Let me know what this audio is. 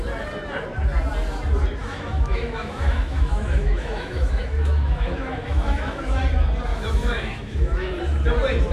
May 5 2022 110843 PM audio behind a bar
Audio behind a bar in Arcata California